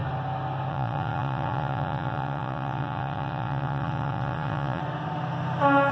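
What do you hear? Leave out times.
Distant EMD WDG4 diesel locomotive approaching, its engine a steady low drone that grows a little louder.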